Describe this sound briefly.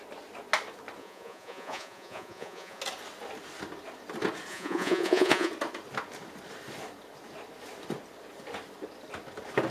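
Bosch Logixx washing machine filling for its prewash: water splashing and pattering into the drum.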